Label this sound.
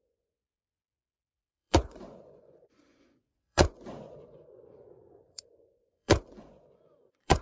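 gunshots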